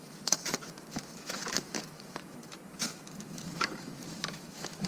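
A steel shovel digging into soil and dry bamboo leaf litter to dig out a bamboo shoot. It makes irregular sharp scrapes and crunches, with rustling crackles in between.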